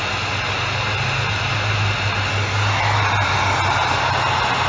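Electric heat gun running, its fan blowing a steady hiss over a low motor hum as it shrinks heat-shrink tubing over soldered wire splices. The hiss grows a little louder about three seconds in.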